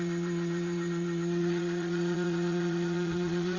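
FPV Model MC2204 2300 kV brushless motor spinning a 5030 propeller on a 3S LiPo on a thrust test stand, being brought up toward half throttle: a steady whine that steps up in pitch about three and a half seconds in, joined there by a low rushing noise.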